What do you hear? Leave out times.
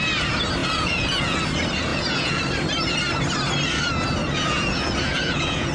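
A boat's engine running with a steady low hum.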